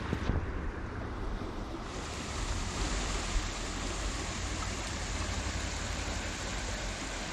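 Small shallow creek running, a steady rush of water that grows brighter about one and a half seconds in, with a low rumble of wind on the microphone underneath.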